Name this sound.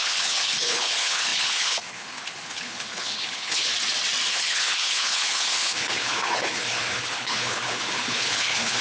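frying food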